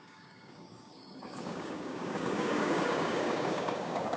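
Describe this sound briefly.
Electric-hauled passenger express train passing close by on the track.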